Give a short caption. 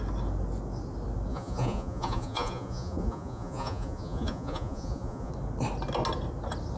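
Combination spanner clicking and clinking against the fuel bleeder fitting on a diesel injection pump as the fitting is tightened.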